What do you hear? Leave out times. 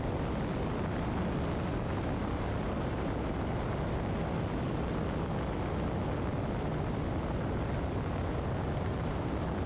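Moto Guzzi Griso's V-twin engine running steadily while the motorcycle rides along at speed, with wind and road noise rushing over the microphone.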